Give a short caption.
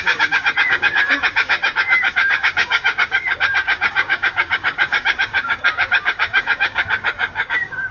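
Laughing kookaburra calling.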